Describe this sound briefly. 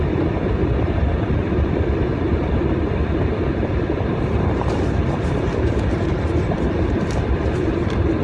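Steady low rumble inside a car's cabin from its engine running.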